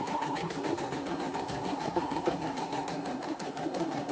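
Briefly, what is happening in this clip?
CNY E960 computerized embroidery machine stitching a design, its needle bar going in a fast, even rhythm over a steady motor hum.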